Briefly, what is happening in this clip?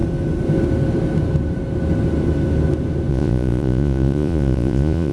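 Boeing 737-800's CFM56-7B turbofan engines and airflow heard inside the passenger cabin during the climb-out: a steady, loud rumble with two steady whining tones above it.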